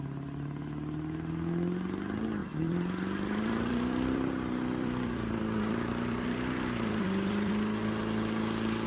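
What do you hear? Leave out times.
Cars doing burnouts: an engine held at high revs with the pitch wavering up and down, over the hiss and squeal of spinning tyres.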